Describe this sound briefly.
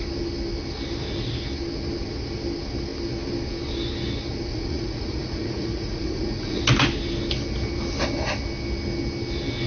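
Computer keyboard typing a login password.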